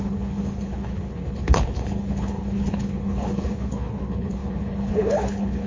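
Steady low hum of a train carriage, with the rustle and light clinks of a backpack being handled on the seat. A single sharp knock about one and a half seconds in, and a short squeak near the end.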